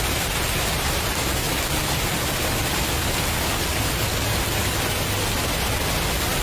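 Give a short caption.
Steady heavy rain: a dense, even hiss with a low rumble underneath.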